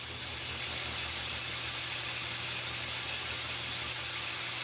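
Atlas lathe cutting the face of a cast iron engine cylinder with a carbide insert: a steady hiss of the cut over the machine's constant hum. It is running at a speed just turned down to cure tool chatter.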